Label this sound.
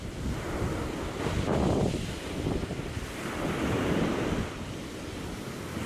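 ocean waves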